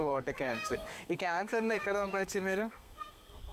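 A person's voice in a quick run of drawn-out, pitched syllables, stopping about two and a half seconds in.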